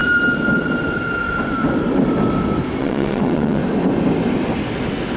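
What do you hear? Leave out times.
Steam-hauled train of the VR Hr1 ('Ukko-Pekka') locomotive No. 1009 rolling along with a steady rumble of wheels and carriages.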